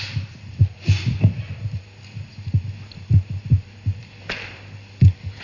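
Handheld microphone handling noise as the microphone is passed from one person to another: a string of soft, irregular low thumps, with brief rustles about half a second in and again near the end.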